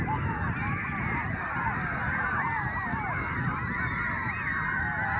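Crowd of children shouting and cheering, many high voices overlapping without pause.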